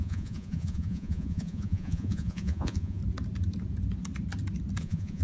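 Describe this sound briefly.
Typing on laptop keyboards.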